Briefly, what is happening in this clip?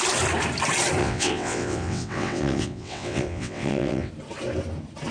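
Easy 17 kg top-loading washing machine running.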